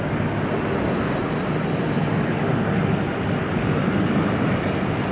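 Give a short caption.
Airbus A330 airliner on final approach to land: a steady jet engine rumble with a high whine that drifts slowly in pitch.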